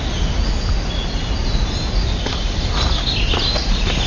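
Woodland ambience: faint bird chirps and a high trill over a steady low background hiss, with a few soft footsteps on leaf litter in the second half.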